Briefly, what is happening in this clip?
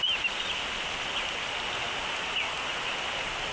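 Bald eagle giving a rapid run of high chittering calls.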